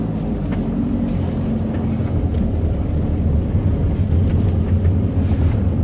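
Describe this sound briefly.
Volkswagen Caddy 2.0 engine and road noise heard from inside the cabin as the van drives slowly, a steady low hum.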